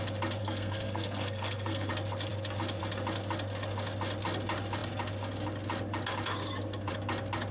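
Keripik chip-slicing machine running steadily while slicing carrots into thin chips. Its motor hums at a constant pitch, under a rapid, regular ticking of about four clicks a second from the cutting.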